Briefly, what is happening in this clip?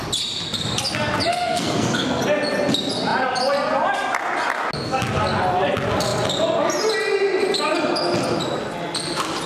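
A basketball dribbling and bouncing on a gym floor, with indistinct voices of players on the court.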